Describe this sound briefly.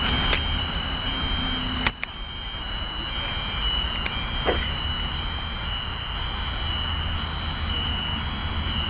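Approaching fire truck: a low engine rumble with road noise, and a high pulsing beep underneath.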